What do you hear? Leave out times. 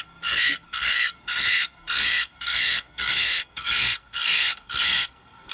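Electric motor spinning a thin abrasive disc, grinding the teeth of a steel handsaw.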